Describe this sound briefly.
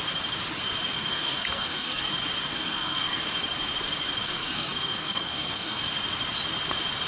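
A steady chorus of insects chirping and trilling, holding several high unbroken tones, with short repeated chirps above them.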